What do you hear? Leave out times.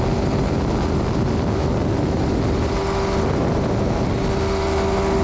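Light aircraft's Rotax engine and propeller running at high power, loud and steady.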